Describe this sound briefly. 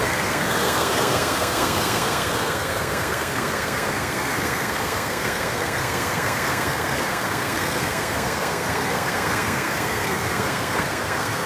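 Steady rush of water from an approaching flash-flood front coming down a dry riverbed.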